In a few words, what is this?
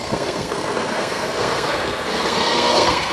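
go-kart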